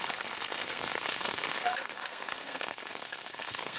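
Heavy rain falling steadily, with many separate drops tapping sharply through it.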